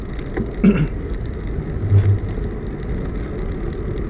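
Steady rumble of a bicycle rolling over a rough road surface, with a sharp bump about a second in and a shorter one about two seconds in.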